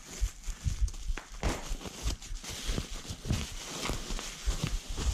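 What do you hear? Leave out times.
Plastic bubble wrap rustling and crinkling as it is pulled off a bicycle saddle and seat post by hand.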